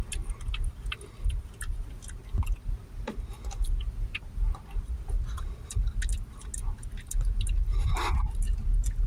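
Small dog chewing and gnawing on a raw broccoli stalk: irregular crisp clicks and crunches. Near the end comes a brief louder rustle, over a steady low rumble.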